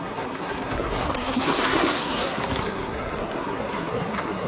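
Shallow river water running over a gravel riffle, a steady rushing that swells a little louder about two seconds in.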